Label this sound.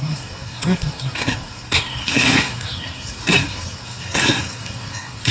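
hoe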